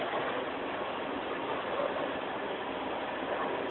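Steady background din of a bowling alley, an even hum and murmur with no distinct pin strikes.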